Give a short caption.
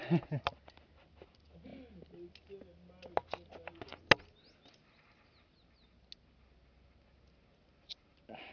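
Metal climbing carabiners clicking and clinking as they are handled at the anchor.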